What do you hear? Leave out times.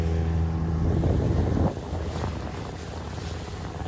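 A small boat's outboard motor runs steadily under way, with water and wind hiss.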